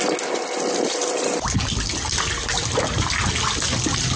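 Water running from a garden hose and splashing onto a horse's wet coat during its bath, with a few small knocks.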